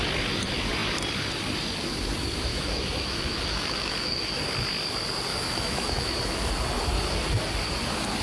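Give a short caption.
Military jet aircraft's engines.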